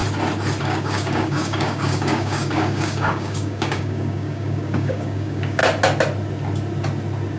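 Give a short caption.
Whole spices sizzling and crackling in hot oil in a steel kadhai while a spatula stirs and scrapes the pan.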